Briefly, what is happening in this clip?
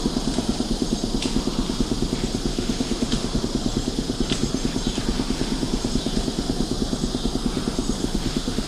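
Steady outdoor background noise: a constant low rumble under a high hiss, with a few faint ticks.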